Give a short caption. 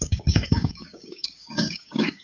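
Sheep shifting about in a wooden-slatted pen: irregular knocks, shuffles and rustles.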